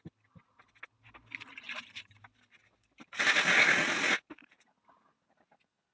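A burst of steam hissing for about a second onto a felt hat body, softening it for blocking over a wooden hat block. Before it comes soft rustling and scraping as the felt is handled.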